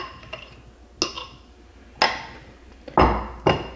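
A metal spoon clinking against a glass mixing bowl several times, about once a second, as egg mixture is scraped out of it. About three seconds in comes a heavier knock, the bowl being set down on a wooden cutting board.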